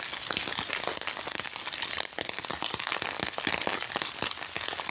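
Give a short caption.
An egg frying in oil in a small cast iron skillet, crackling and popping irregularly, with heavy rain pattering on the tarp overhead.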